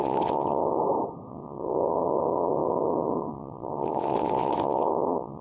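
Stethoscope recording of lung sounds with fine crackles: muffled breathing that swells and fades about every two seconds, with brief high-pitched popping crackles late in inspiration. The crackles are the sign of collapsed small airways and alveoli snapping open, as in congestive heart failure, atelectasis, pneumonia or pulmonary fibrosis.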